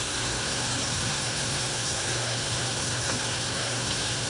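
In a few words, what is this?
frying chicken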